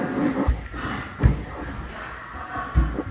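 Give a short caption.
Handling noise from a phone swinging on a length of yarn: three dull low thumps as the microphone is knocked and jolted, with faint breathy sounds between them.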